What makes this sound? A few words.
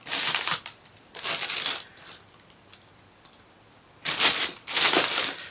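plastic bag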